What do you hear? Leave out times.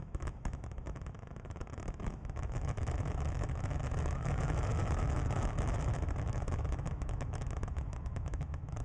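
Aerial fireworks display.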